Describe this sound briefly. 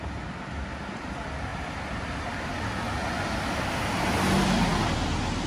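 A car driving past on the street.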